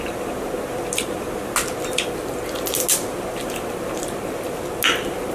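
Boiled crawfish being peeled by hand: about half a dozen short cracks and snaps as the shells break, the loudest about four and a half seconds in.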